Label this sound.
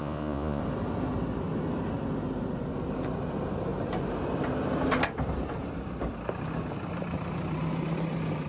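backhoe loader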